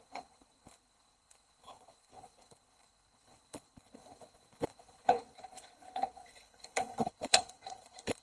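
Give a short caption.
Irregular clicks, taps and rattles of power-supply cables and plastic connectors being handled inside a steel PC case while the graphics card's auxiliary power cable is routed. The clicks are sparse.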